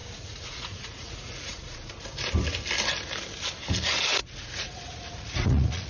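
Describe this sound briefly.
Kitchen handling at the stove: about eight short knocks and clunks of cookware, spread out, over a steady low hiss.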